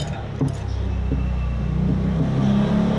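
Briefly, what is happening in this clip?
Three light clinks of chopsticks and spoon against porcelain bowls.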